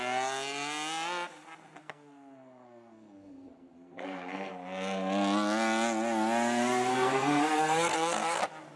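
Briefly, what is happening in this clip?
Hill-climb race car engines at full throttle, one car after another. First a car passes close and fades as it climbs away.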